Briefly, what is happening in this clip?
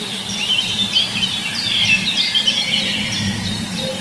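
Wild songbirds singing and calling: many short high chirps and a run of evenly repeated notes, over a faint low background rumble.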